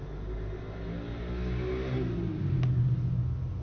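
A motor vehicle engine swelling and rising in pitch, loudest about three seconds in, then fading. Two short clicks sound near the end.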